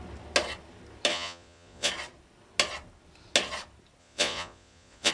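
Metal spoon stirring fruit compote in a stainless steel saucepan, knocking against the pan about once every second. There are about eight short, sharp clinks, each ringing briefly.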